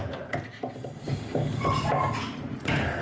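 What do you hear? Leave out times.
Irregular clicks, knocks and scrapes of a hand tool and fingers working at a model-airplane engine mount inside the wooden fuselage nose, tightening a mounting nut.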